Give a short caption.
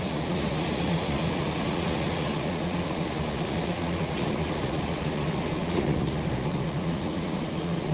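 Inside a Montreal Metro MR-63 rubber-tyred train as it pulls past the platform and runs through the tunnel: a loud, steady running noise with a low hum and a few faint clicks.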